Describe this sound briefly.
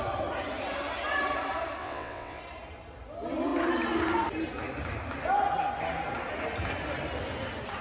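Game sounds in a basketball gym: a basketball bouncing on the hardwood court, with players' and spectators' voices shouting.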